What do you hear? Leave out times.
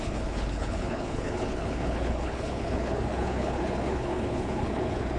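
Steady drone of a DAMRI bus's engine and road noise heard from the front of the cabin as the bus drives down a wet road.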